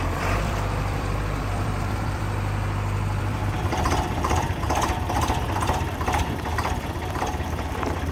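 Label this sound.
diesel engine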